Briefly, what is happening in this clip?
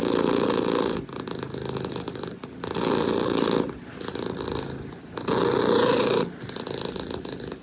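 Domestic cat purring steadily while being stroked.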